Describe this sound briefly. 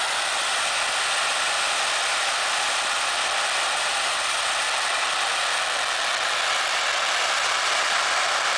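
Giant hanging strings of firecrackers going off together, so many reports at once that they merge into one continuous, dense crackle that holds steady throughout.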